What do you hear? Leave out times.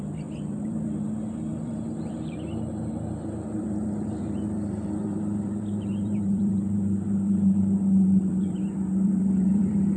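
A motor engine running steadily, growing gradually louder as it draws closer.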